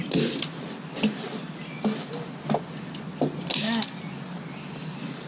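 Hand staple gun driving staples through fabric weed liner into the wooden sides of a raised bed: about six sharp clacks at uneven intervals, the loudest about half a second in and about three and a half seconds in.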